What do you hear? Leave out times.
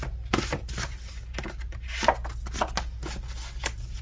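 A deck of index cards being shuffled and handled by hand: irregular flicks, taps and slides of card stock, with several cards falling loose onto the spread on the table. A steady low hum sits underneath.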